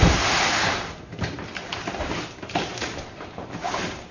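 Large shrink-wrapped cardboard appliance box being handled and turned over on a wooden floor: a thump just after the start, a brief scraping rush as it moves, then light rustles and taps of the cardboard and plastic wrap.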